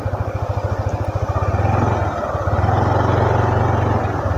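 Yamaha Aerox V2 scooter's single-cylinder engine running at low revs with a steady pulse, then opening up to a steadier, louder drone under throttle about two seconds in, easing off briefly twice.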